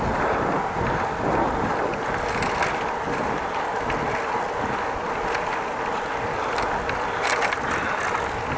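Wind buffeting the microphone of a camera on a moving bicycle, over the steady rolling noise of the bike on the path, with a few light ticks near the end.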